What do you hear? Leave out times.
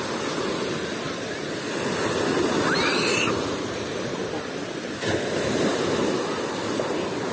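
Small sea waves washing onto the beach in a steady rush, with faint distant voices of people bathing.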